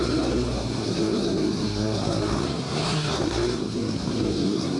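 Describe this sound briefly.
Yamaha YFZ450 quad's single-cylinder four-stroke engine under hard riding, revving up and down again and again as the rider shifts and brakes for turns and gets back on the throttle.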